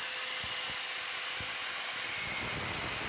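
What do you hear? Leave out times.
Bosch angle grinder running and grinding truck leaf-spring steel: a loud steady whine under a harsh grinding hiss.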